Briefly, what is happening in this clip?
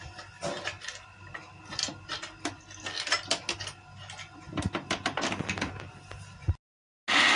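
Light clicks and knocks.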